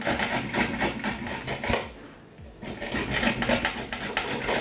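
Piece of radish being rubbed quickly on a flat metal hand grater over a ceramic plate: rapid rasping strokes, with a short pause about two seconds in.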